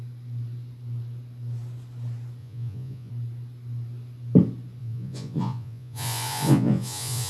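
A steady low hum with a faint regular pulse runs throughout. A sharp knock comes about four and a half seconds in, followed by a couple of seconds of rustling.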